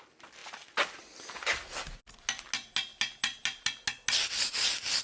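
Chipping hammer on a fresh weld bead on steel angle in a vise, knocking off the slag: a few scrapes, then about nine quick sharp taps at roughly five a second. Near the end it changes to a steady scrubbing as a wire brush cleans the weld.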